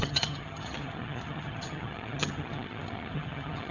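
A handful of metal coins clinking together as they are shaken between cupped hands, the rattle thinning out to a few separate clinks, with one sharp clink about two and a half seconds in, as the shaking stops and the hand opens.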